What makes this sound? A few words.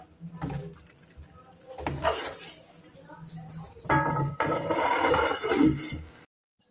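spoon and wok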